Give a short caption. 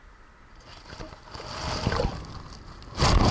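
Muffled underwater water noise.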